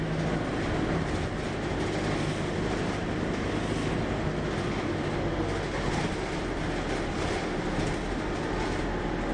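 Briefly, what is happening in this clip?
Diesel engine of a Hino QDG-KV290N1 city bus running with a steady drone.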